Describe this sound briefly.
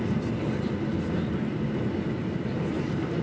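Steady cabin noise of a Boeing 737-800 on final approach, heard from a window seat over the wing: a constant rumble of CFM56 engines and rushing airflow.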